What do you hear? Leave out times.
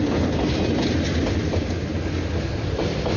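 Intercity passenger train of Bangladesh Railway passing close by at speed: a steady rumble with the wheels clacking over the rail joints as coach after coach goes by.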